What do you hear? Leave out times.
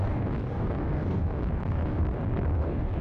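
Motorcycle running at a steady speed under loud, steady wind noise on the microphone, with a low engine drone beneath the rush of air.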